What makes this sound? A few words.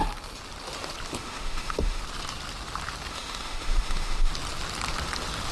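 hand saw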